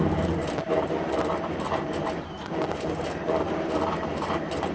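Pet ID tag engraving machine at work, its motors whirring as the engraving head moves over the tag: a steady low hum with higher tones that swell and fade every second or so.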